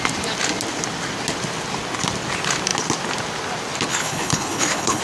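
Footballers' footsteps, irregular sharp taps as players jog past, over a steady hiss of background noise.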